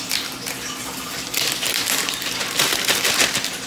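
Thin clear plastic bag crinkling as it is handled, a scatter of light crackles starting about one and a half seconds in.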